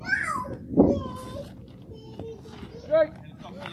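Scattered voices of young players and spectators at a youth baseball game. About a second in there is a single sharp thump as the pitched ball reaches the plate and gets past the catcher into the dirt, and a short high-pitched shout comes near the end.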